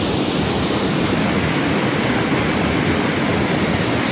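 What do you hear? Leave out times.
Water rushing and churning hard through a narrow concrete channel, a steady, dense noise.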